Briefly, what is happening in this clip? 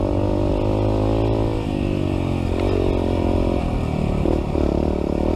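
Dirt bike engine revving up and down as it is ridden along a rough trail, heard close from a handlebar-mounted camera. The pitch rises and falls continually with the throttle.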